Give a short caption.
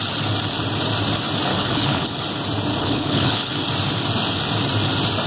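Chopped water spinach sizzling in hot oil in a steel kadai, a steady hiss, while a metal spatula stirs it with a few light scrapes and knocks against the pan.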